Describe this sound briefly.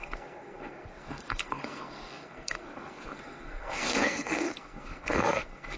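A person eating soup and rice: chewing, with a wooden spoon clicking and scraping against an aluminium Trangia mess tin.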